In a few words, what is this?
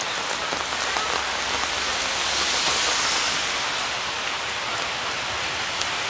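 rain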